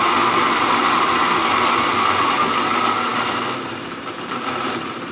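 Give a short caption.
Electric burr coffee grinder running and grinding coffee beans for an espresso shot.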